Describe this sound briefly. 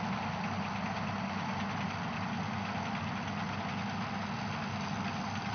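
Steady engine drone from a John Deere C670i combine harvesting wheat and a John Deere 6215R tractor carting alongside.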